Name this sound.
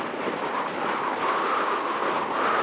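wind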